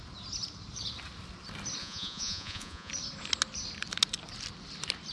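Small birds chirping repeatedly in the background, with a cluster of sharp clicks from about three and a half to five seconds in as a cat crunches dry kibble.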